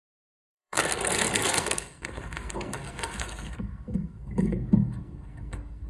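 Plastic instant-ramen wrapper torn open and crinkled, starting about half a second in and loud and crackly for about a second, then softer rustling. A few soft thumps follow as the dry noodle block and sauce packets are set on a plate.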